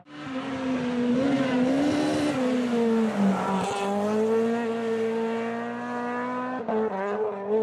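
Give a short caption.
Rally car engines held at high revs through a bend, the pitch dipping and climbing again with throttle lifts and gear changes.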